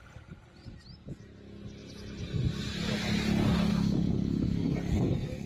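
A motor vehicle engine getting louder over a few seconds, loudest about four seconds in, then fading, with voices around it.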